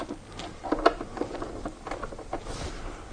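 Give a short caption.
Hand screwdriver working screws out of the plastic case of a CyberPower UPS: scattered small clicks, scrapes and knocks as the case is handled.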